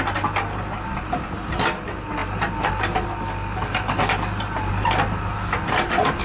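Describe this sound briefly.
JCB 3DX backhoe loader's diesel engine running steadily under load while the backhoe digs, with frequent sharp knocks and clatter as the steel bucket bites into and dumps clumps of soil.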